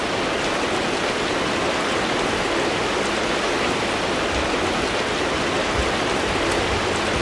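Steady rain falling, an even hiss that doesn't let up.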